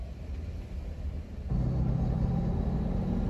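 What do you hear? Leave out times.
Jeep Wrangler driving on the highway, heard from inside the cabin: a steady engine and tyre rumble with a hum.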